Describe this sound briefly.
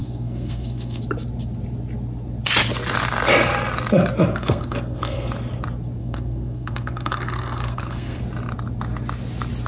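Plastic squeeze bottle squirting water into the bolt bore of a Predator generator's rotor.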